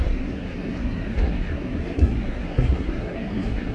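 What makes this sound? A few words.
camera handling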